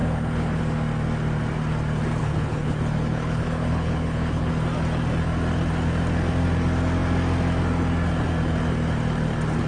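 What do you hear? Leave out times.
Quad bike (ATV) engine running steadily under throttle as it drives across soft sand.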